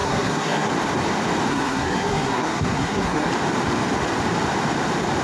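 Steady rush of a fast, rocky river running over rapids and a small cascade.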